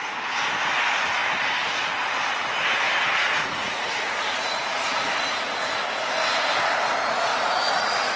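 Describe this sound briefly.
Airbus A330-243 airliner's two Rolls-Royce Trent 700 turbofan engines at take-off power through the take-off roll and lift-off, the engine noise slowly growing louder, with a thin high whine rising slightly late on.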